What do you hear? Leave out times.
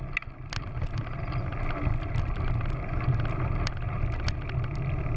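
Motorcycle ridden along a rough dirt track: a steady engine and wind rumble, broken by frequent sharp clicks and rattles as it jolts over bumps.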